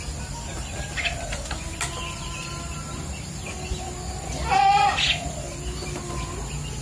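A 12-day-old starling chick gives one loud, harsh, raspy squawk about four and a half seconds in, with a few faint short calls and clicks before it: a distress call while a leg ring is forced onto its foot.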